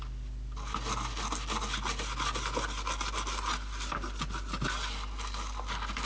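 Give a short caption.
A small bristle brush scrubbing dirt out of the slots of a transistor radio's plastic grille.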